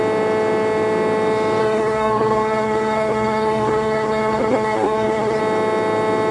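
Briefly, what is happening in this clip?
Steady electrical machine hum.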